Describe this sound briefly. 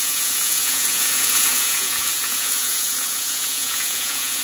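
Battered chicken tenders deep-frying in hot oil.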